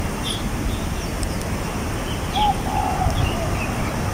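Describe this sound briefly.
Birds chirping.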